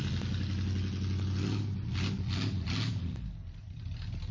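A 1959 Dodge Coronet's engine idling steadily, its exhaust note even.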